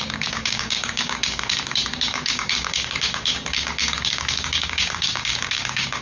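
Aerosol spray-paint can being shaken, its mixing ball rattling in a quick, steady run of clicks as the paint is mixed before the next coat.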